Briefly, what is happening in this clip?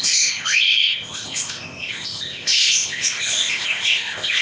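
Many small caged pet birds chirping and chattering at once: a dense, unbroken stream of quick, high calls.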